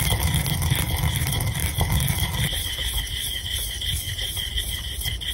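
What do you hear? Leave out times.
Wooden pestle grinding small seeds in a white ceramic bowl.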